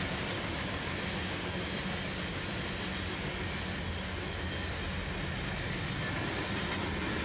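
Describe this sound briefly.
Freight train of covered hopper cars rolling past: a steady rumble of steel wheels on the rails, with faint clicks as the wheels run over the rail joints.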